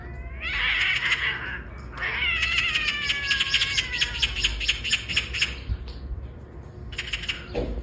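A cat yowling in long, drawn-out calls: a short one about half a second in, then a longer, rough one that slowly falls in pitch from about one and a half to four and a half seconds in, and a brief cry near the end.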